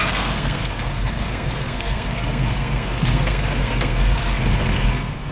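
Car engine running under heavy hiss, with a low rumble that drops away about five and a half seconds in.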